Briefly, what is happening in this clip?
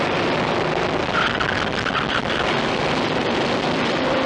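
A racing kart at speed heard from onboard: a steady rush of wind and road noise over the microphone, with the engine note faintly rising and falling as the kart goes through the corners.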